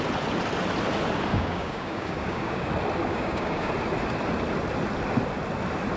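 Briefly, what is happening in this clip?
River rapids rushing steadily around a canoe being waded and dragged upstream through the current, with a few short knocks.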